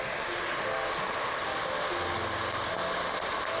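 Meat, onion and garlic sizzling in a pot on the hob, a steady quiet hiss, with a few light taps near the end.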